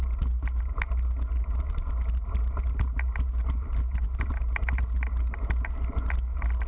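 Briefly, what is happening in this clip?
A vehicle riding over a rough grassy dirt track: a steady low rumble with frequent short rattles and knocks as it jolts over the bumps.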